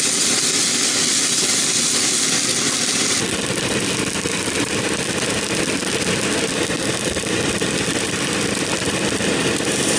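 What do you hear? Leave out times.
Fried rice with mixed vegetables sizzling in a frying pan as it is stirred and tossed with a spatula, over a steady drone.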